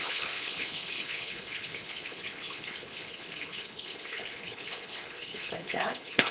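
Hot oil sizzling in a stainless steel frying pan around a breaded tilapia fillet that is lifted out of the oil. The sizzle eases off over the seconds, and a few sharp clinks of the metal spatula come near the end.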